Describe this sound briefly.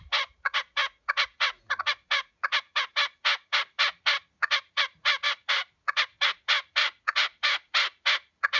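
Red-legged partridge calling.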